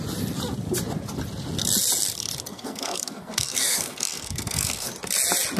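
Fishing reel clicking and whirring in spells while a hooked fish is fought close to the boat.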